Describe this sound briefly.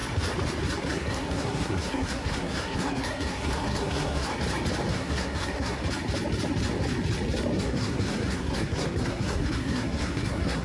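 Express passenger train running at speed, heard at an open coach doorway: the steady running noise of the coach's wheels on the track, with no letup.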